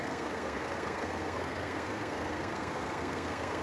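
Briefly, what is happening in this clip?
Electric radiator cooling fan running with the Ecotec engine idling.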